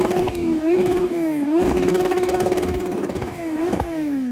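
Motorcycle engine revved hard again and again, its pitch held flat at the top of the revs with brief dips, then falling away as the throttle is let off near the end.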